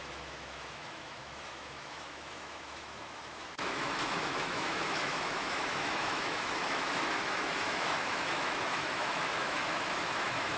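Rain falling steadily, an even hiss of drops. About three and a half seconds in, the sound cuts abruptly to a louder, brighter rain hiss that then holds steady.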